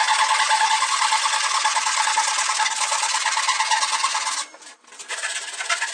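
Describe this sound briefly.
Handsaw cutting through a wooden block in quick back-and-forth strokes, cutting away waste material.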